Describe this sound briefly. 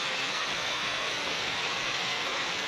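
Steady whirring hiss of belt-driven twine-winding machines running in a cord workshop, unchanging in level.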